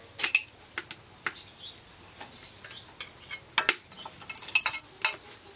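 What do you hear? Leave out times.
Kitchen handling sounds: scattered clicks and knocks of bowls, utensils and an aluminium pot.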